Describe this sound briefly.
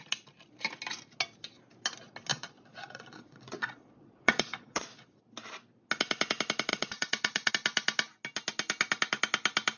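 Screwdriver ratcheting in quick runs of clicks while screws are turned in a sheet-metal stove burner plate, with scattered taps and clinks of the metal between runs. After a quiet pause, small metal parts click and tap over a faint steady hum.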